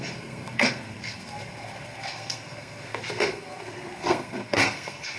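A few light plastic clicks and knocks as the lid of a plastic microwave steamer-cooker is handled and fitted on, the loudest about five seconds in.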